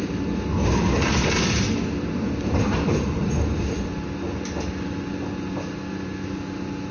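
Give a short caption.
Ride noise inside a Sydney L2 light rail vehicle (Alstom Citadis X05 tram) running on street track.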